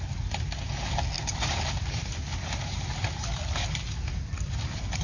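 Long-tailed macaque chewing a chunk of potato: a run of small crunching clicks, thickest about one and a half seconds in, over a steady low rumble.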